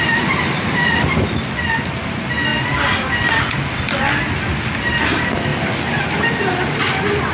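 Kittens eating from a plastic tub and jostling over the food, with a few sharp clicks and short high-pitched calls over a steady low rumble.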